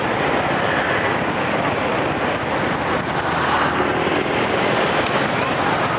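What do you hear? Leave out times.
Wind rushing steadily over the microphone of a moving motorbike taxi, mixed with the noise of the surrounding motorbike and car traffic.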